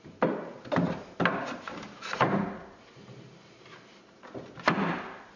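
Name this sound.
cordless drill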